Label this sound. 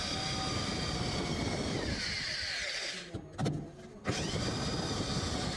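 electric drill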